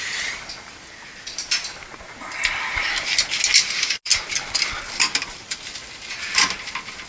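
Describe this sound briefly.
Hand tools knocking and clicking against metal pipe fittings in irregular, scattered strokes.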